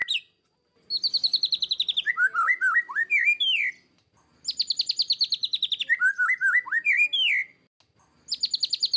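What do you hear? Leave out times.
White-rumped shama (murai batu) singing in harsh, rapid-fire phrases: fast rattling trills of quickly repeated notes alternate with lower slurred whistles that swoop up and down.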